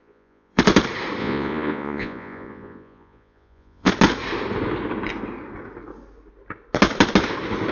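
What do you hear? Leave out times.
Aerial fireworks shells bursting.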